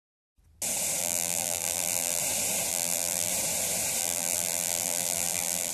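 Television static: a steady hiss of white noise that starts abruptly about a second in after silence and fades out near the end.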